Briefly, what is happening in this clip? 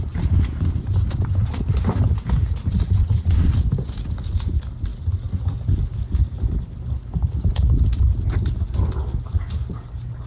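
Puppies running and scrabbling on a hard floor, claws clicking and paws thumping, with a small collar bell jingling as they move.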